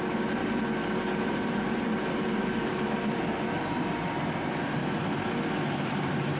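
Large Case IH tractor's diesel engine running steadily, heard from inside the cab: an even rumble with several steady whining tones over it.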